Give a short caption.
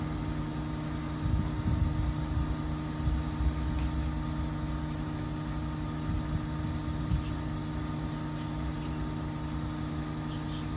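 Steady mechanical hum of several held tones, with a few low thumps.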